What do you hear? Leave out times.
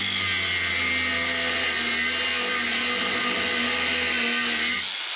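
Angle grinder with a cutting disc running at full speed, a steady high whine over a hiss, as it cuts through a black-painted steel bar held in a vice.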